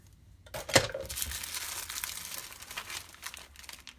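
Clear plastic bag crinkling as it is handled and opened and packets of coffee and tea are pulled out of it, with one sharp snap about a second in.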